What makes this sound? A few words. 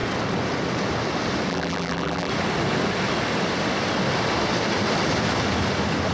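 sea waves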